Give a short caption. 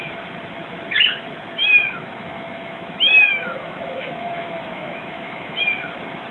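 A small animal calling.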